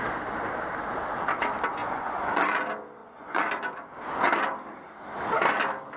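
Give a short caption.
Steady rushing noise of motorway traffic below.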